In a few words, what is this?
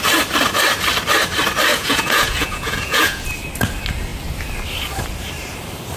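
bow saw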